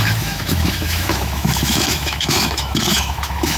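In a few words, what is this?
digging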